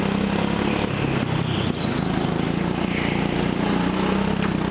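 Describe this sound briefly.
Go-kart engine running continuously at speed, heard onboard, its pitch rising and falling as the kart speeds up and slows for the corners.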